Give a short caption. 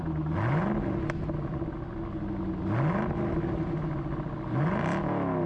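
C5 Corvette's 5.7-litre V8 breathing through a Borla S-Type exhaust.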